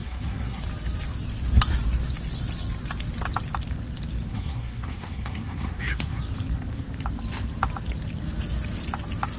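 A group of cats eating rice from a metal tray: many small, irregular chewing and lapping clicks over a steady low rumble, with one louder thump about one and a half seconds in.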